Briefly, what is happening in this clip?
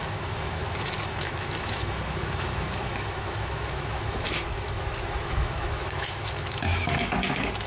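Parts packaging being handled: a cardboard box opened and a thin plastic bag crinkling as rubber brake cups and a spring are taken out and set on a table, with small scattered clicks.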